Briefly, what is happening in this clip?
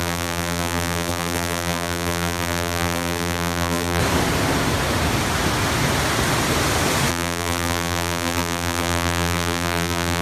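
Water from a small waterfall rushing steadily down rock slabs into a pool.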